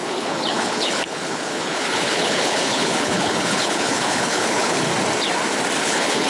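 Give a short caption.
Black Sea surf breaking on a sandy beach.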